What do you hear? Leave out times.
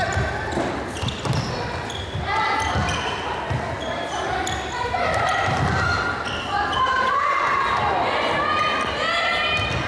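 Indoor netball court sounds: trainers squeaking and feet and the ball thudding on the wooden floor, with players' calls and crowd voices echoing in the hall.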